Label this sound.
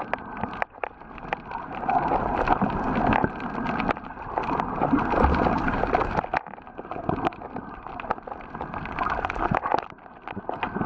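water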